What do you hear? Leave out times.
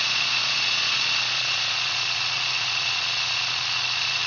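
Steady idling drone of a Detroit Diesel 4-71 engine sound, with a deep low hum.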